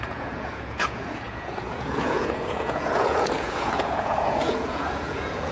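Skateboard wheels rolling and carving across a concrete bowl, the rolling noise swelling and fading with the turns, with a sharp click about half a second in.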